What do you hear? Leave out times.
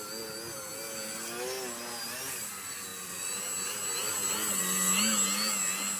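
RC Katana stunt plane's motor and propeller buzzing throughout.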